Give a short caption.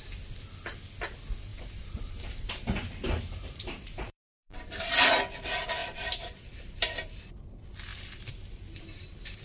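Dosa sizzling on a hot cast-iron tawa, with small clicks and scrapes of a spoon spreading ghee. After a brief cut, louder scraping as a spatula is worked under the crisp dosa to lift it from the pan.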